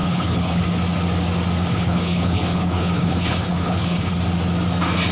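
Steady low roar of a commercial gas wok burner running at full flame, with chilli sauce bubbling in the iron wok.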